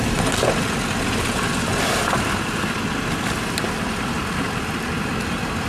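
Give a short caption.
Steady road and engine noise heard from inside the cab of a 2004 Toyota Tacoma pickup on the move, a low even rumble with a few light clicks.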